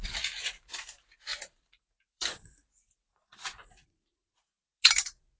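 Crumpled brown kraft packing paper rustling and crinkling as it is handled and pulled away, in a series of short separate crackles.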